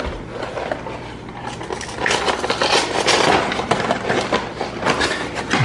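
Rustling and crinkling of a cardboard-and-plastic blister box of Pokémon cards being handled and opened, with scattered sharp clicks, the clearest about three and a half and five and a half seconds in.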